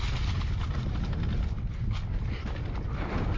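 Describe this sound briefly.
Wind rushing over the camera microphone, mixed with tyre noise and rattling clicks from an electric mountain bike descending a dirt trail.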